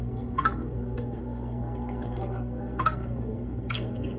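A person quietly chewing a mouthful of dumpling, with a few soft mouth clicks, over a steady low hum.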